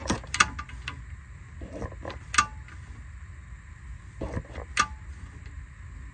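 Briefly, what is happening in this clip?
Torque wrench on a 15 mm socket working a tie rod end nut.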